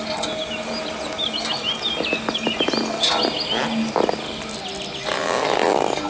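Outdoor ambience of small birds chirping in quick, varied short notes, over a faint steady hum.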